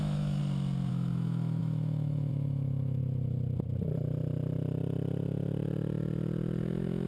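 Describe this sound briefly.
Kawasaki Ninja 650R's parallel-twin engine at track speed.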